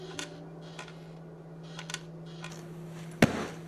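A single heavy thud about three and a half seconds in, typical of a bag landing on a concrete floor, over a steady low hum with a few faint clicks.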